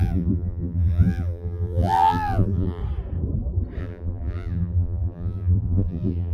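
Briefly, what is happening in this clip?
Small FPV quadcopter's brushless motors (HGLRC Aeolus 1603 2800KV) whining, the pitch swooping up and down as the throttle changes.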